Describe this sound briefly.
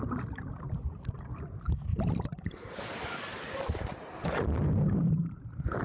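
Wave-pool water sloshing and gurgling right against a phone's microphone held at the surface, in loud rumbling surges that come and go several times.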